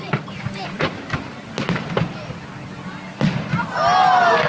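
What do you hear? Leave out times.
Aerial fireworks shells bursting.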